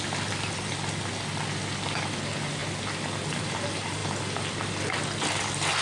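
Mutton pieces sizzling and crackling in oil in a pan, the meat's water cooked off so the oil has separated and it is frying dry. From about four and a half seconds in, a wooden spatula stirs and scrapes the meat around the pan in a few louder strokes.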